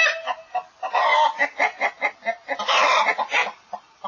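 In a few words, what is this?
turkey, chickens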